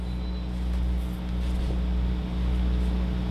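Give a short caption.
Steady low machine hum, with a few faint, light clicks.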